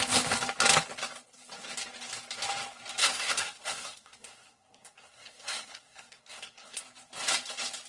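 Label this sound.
heating water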